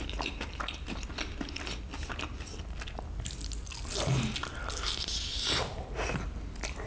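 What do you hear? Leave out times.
Close-up eating sounds of sauce-glazed Korean chicken wings: biting and chewing with many small crunches.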